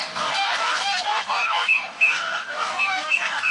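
A flock of domestic geese honking continuously, many calls overlapping. A few short, high peeps come through in the middle.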